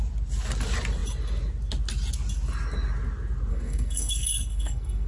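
Small bells on a dream catcher jingling briefly as it is handled, a short cluster of high, light jingles about three and a half seconds in, among faint clicks and rustles of handling.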